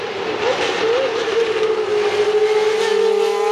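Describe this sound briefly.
Historic Formula One cars' racing engines running at high revs, more than one at a time. Their pitch climbs as they accelerate.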